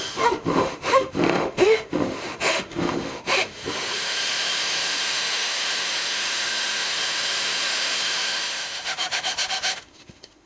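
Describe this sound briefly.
Powered sanding drum grinding a metal mount part.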